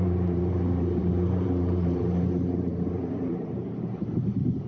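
Mitsubishi 4D31 four-cylinder diesel inboard engine of a wooden cargo boat running at speed, a loud, steady drone. It turns rougher and more broken in the second half.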